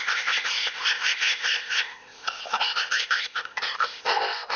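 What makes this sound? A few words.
baby laughter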